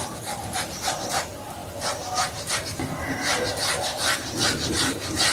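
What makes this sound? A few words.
grater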